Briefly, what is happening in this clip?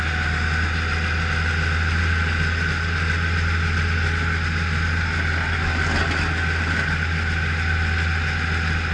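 Bobcat skid-steer loader's engine running steadily while plowing snow, heard from the operator's cab: a constant low drone with a steady high whine.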